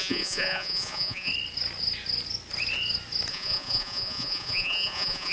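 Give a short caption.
A steady, high-pitched insect drone with songbirds chirping and trilling over it throughout.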